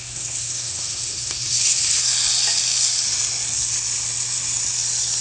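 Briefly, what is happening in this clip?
Raw chicken breasts sizzling in hot avocado oil as they are laid, seasoned side down, into a preheated cast-iron skillet; the sizzle starts as the first breast goes in, eases a little.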